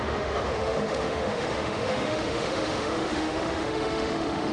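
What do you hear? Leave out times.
A pack of dirt-track race cars running at speed around the oval, their engines rising and falling in pitch as they come around and pass.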